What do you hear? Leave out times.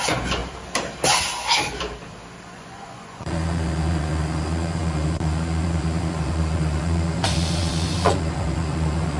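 Mazak VCC-5X 20K machining centre's 30-tool automatic tool changer magazine rotating.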